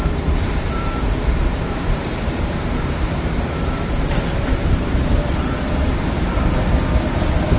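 Concrete mixer truck backing up, its heavy diesel engine running with a low rumble. A backup alarm beeps about once a second above the engine.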